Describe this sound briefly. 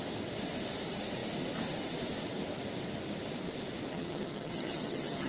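Automatic trash-rake screen cleaner at a river intake running as its comb rake travels along the debris-laden screen.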